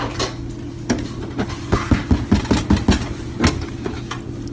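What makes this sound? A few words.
sous vide circulator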